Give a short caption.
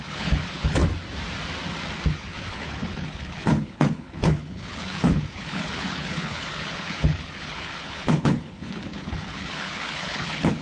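Aerial fireworks shells bursting in a barrage.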